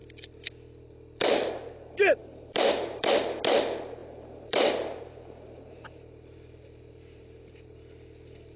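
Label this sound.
pistol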